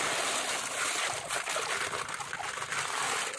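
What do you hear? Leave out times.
Shallow muddy water splashing and sloshing as a hand stirs through it and lifts out a plastic toy tanker truck.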